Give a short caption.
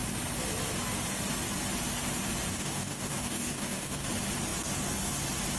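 400-watt die-board laser cutter running while it cuts a shape into a die board: a steady hiss with a low hum underneath, unchanging throughout.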